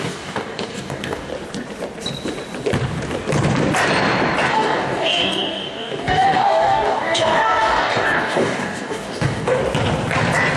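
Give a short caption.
Futsal ball being kicked and bouncing on a wooden gym floor, sharp knocks scattered through the play, with players calling out. Everything echoes in a large hall.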